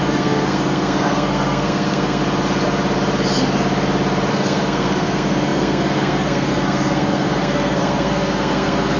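A motor running steadily, giving a low, even hum that does not change in pitch or level.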